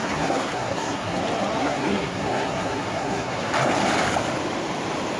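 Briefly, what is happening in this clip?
Steady rush of river water.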